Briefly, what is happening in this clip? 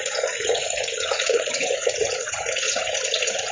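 Water pouring in thin streams from pot to pot in a tiered pot fountain, splashing steadily into the pools of water below.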